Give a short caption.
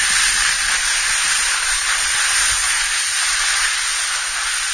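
Snowboard bases and edges sliding and scraping over soft spring snow.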